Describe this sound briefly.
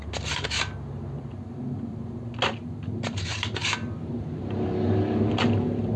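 Spring-loaded desoldering pump (solder sucker) firing again and again as molten solder is sucked out of a circuit board's through-holes.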